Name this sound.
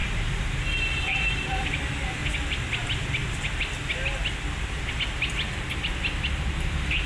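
bird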